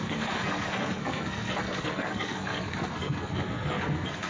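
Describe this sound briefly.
Large Hitachi crawler excavator's diesel engine running steadily under load while its bucket digs and crunches through loose broken rock, with many knocks and clatters of stone throughout.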